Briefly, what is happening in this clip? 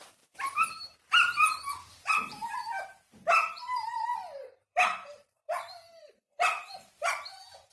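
Five-week-old puppies yelping and whining.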